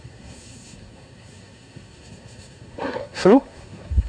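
Marker pen drawing on a whiteboard: a few short, faint strokes in quick succession.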